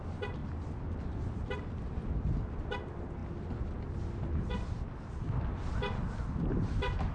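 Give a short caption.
Wind rumbling on the microphone.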